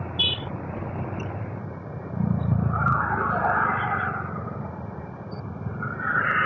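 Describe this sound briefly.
Motorcycle ride traffic noise.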